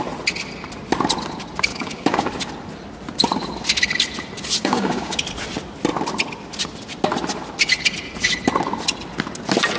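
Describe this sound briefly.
Tennis rally: tennis balls struck by rackets and bouncing on a hard court at a steady back-and-forth pace, with a few brief shoe squeaks.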